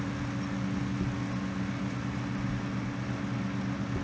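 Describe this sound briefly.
Case 130 tractor engine running steadily under load while pulling a working McHale V660 round baler, with scattered clicks and rattles from the baler.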